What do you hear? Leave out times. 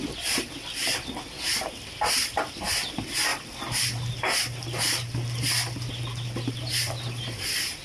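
A crowded brood of ducklings peeping.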